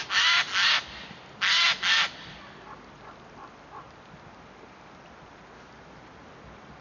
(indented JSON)
{
  "title": "Lac de Robertville, Belgique, Waimes, Belgique - Eurasian Jay near the lake",
  "date": "2022-01-06 16:00:00",
  "description": "Screaming and echoing.\nGeai des chênes\nGarrulus glandarius\nTech Note : Sony PCM-D100 internal microphones, wide position.",
  "latitude": "50.45",
  "longitude": "6.11",
  "altitude": "507",
  "timezone": "Europe/Brussels"
}